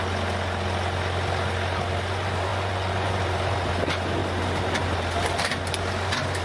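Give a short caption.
A vehicle engine idling steadily with a low, constant hum over a rushing background noise.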